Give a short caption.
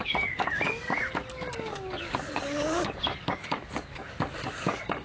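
Wooden pestle pounding red chillies in a small mortar: a steady run of sharp, irregular knocks. Bird calls with gliding pitch sound over the pounding.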